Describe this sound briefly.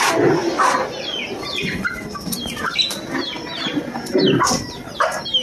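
Hens clucking low now and then while chicks peep in many short, high, falling calls, with a few sharp clicks.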